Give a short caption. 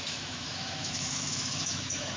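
Birds calling: short repeated chirps, high clicky trills, and two whistles that fall in pitch.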